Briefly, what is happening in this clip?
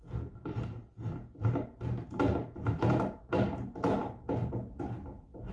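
Hand screwdriver turning a wood screw in old solid wood: runs of rapid, irregular creaks and clicks as the screw turns.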